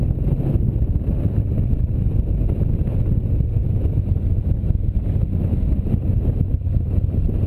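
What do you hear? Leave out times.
Touring motorcycle engine running steadily at road speed through curves, with wind noise on the microphone.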